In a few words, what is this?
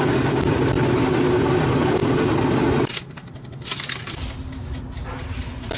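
machine hum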